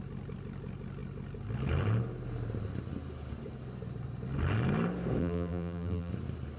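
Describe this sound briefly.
A 2000 Chevrolet Silverado 1500's engine through a muffler-delete exhaust with the catalytic converters kept, idling steadily on a cold start.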